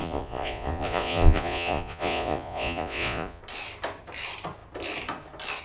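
Hand ratchet wrench clicking in a run of short strokes, about two a second, as it runs a motorcycle's front axle home through the fork, with one dull knock about one and a half seconds in.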